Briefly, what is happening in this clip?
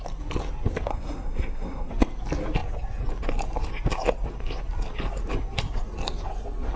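Close-miked biting and chewing of crusty, sesame-topped baked pastry, with many sharp crackly crunches throughout.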